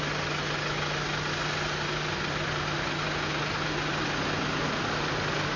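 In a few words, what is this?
vehicle engine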